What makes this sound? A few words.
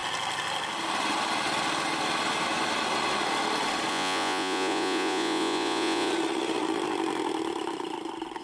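hand mixer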